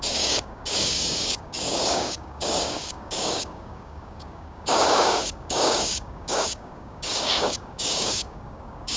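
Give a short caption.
Compressed-air spray gun with a gravity-feed cup spraying automotive primer in short trigger pulls.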